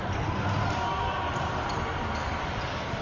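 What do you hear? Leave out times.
Echoing sports-hall din of volleyballs being hit and bouncing on nearby courts, many scattered knocks.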